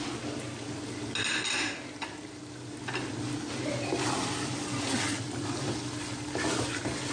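A spoon knocking a few quick times against a container about one and a half seconds in, then a spoon scraping and stirring a thick yogurt and vegetable mixture in a metal pot, over a steady low hum.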